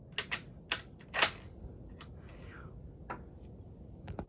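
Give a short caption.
Bolt of a single-shot Gras rifle being worked by hand between shots.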